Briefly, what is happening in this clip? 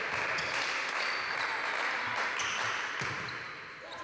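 Women's indoor volleyball rally: repeated sharp ball hits and footfalls on the hardwood court, with players' voices calling out.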